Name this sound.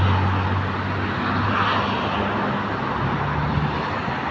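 traffic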